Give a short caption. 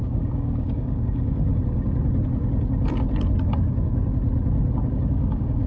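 Boat motor running steadily with the boat under way, with sharp clicks and knocks now and then.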